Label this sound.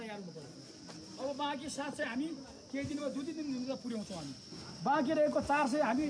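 man speaking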